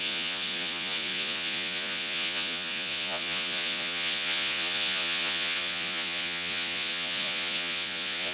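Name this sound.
frying food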